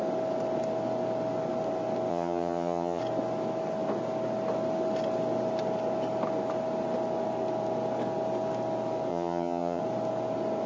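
Steady electrical hum of stationary electric trains' onboard equipment, holding one clear high note over a low drone, with a few faint scattered clicks.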